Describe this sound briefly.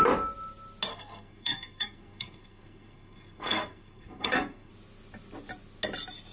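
Metal spoon clinking and knocking against a glass jar while scooping tomatoes out of their liquid, in irregular taps and clinks.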